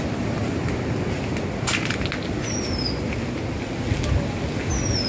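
Outdoor ambience with a steady low rumble and a few sharp clicks, the loudest a little over one and a half seconds in, while a bird calls twice with a short falling whistle.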